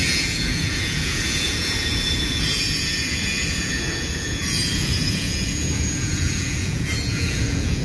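Double-stack intermodal freight train's well cars rolling steadily past: a continuous low rumble of steel wheels on rail, with a high thin squeal from the wheels that swells a few times.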